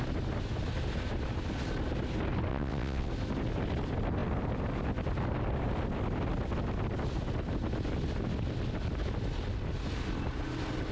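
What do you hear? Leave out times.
Motorboat running at speed: a steady engine drone under heavy wind buffeting on the microphone and the rush of wake and spray along the hull.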